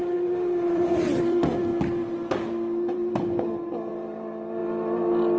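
Road-racing motorcycle engines screaming at high revs. Bikes pass at speed, the pitch dropping several times as each one goes by, with a few sharp cracks among them.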